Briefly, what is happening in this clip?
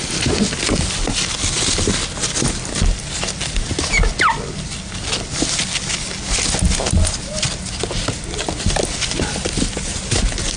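Young puppies scrabbling about on a puppy pad: irregular taps, scratches and rustles.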